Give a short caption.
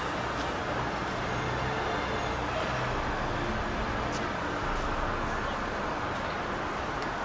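Steady city street noise, mostly road traffic.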